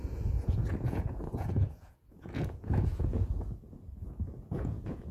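A French bulldog puppy scuffling and mouthing under a fleece blanket: irregular fabric rustles with small bites and chews, easing briefly about two seconds in.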